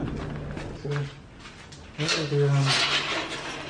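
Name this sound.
bicycle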